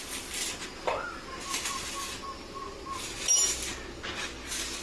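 Rag rubbing over a truck diesel cylinder head with its valves fitted, in a series of short wipes, with one sharp metallic clink about three seconds in. A warbling call that rises then holds steady sounds behind it from just after half a second in.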